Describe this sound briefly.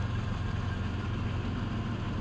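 A train rolling past: a loud, steady rumble of wheels on rail.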